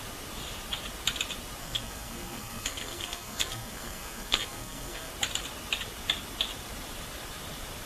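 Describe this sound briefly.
Computer keyboard keystrokes as a user ID is typed: a dozen or so short clicks at an irregular pace, some in quick pairs.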